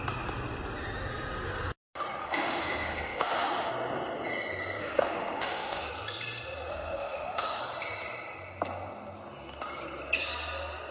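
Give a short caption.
Badminton rally.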